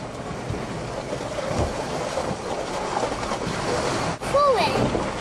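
Cab noise of a Land Rover Discovery 3 crawling over a rough rocky off-road track: a steady rumble of engine and tyres, with wind on the microphone. About four and a half seconds in, a short rising-and-falling voice cuts across it.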